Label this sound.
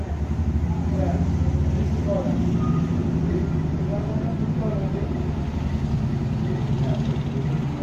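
vehicle engine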